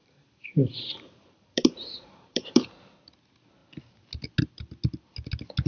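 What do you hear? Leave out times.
Computer mouse clicks and keyboard keystrokes: scattered sharp single clicks.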